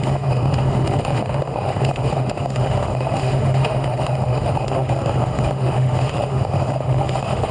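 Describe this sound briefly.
Electric mountain bike riding over a bumpy dirt forest trail, heard from a camera on the handlebar: a steady low hum under rough tyre and rattle noise, with many small knocks from the bumps.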